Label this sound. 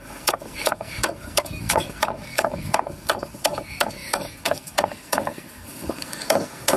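cleaver chopping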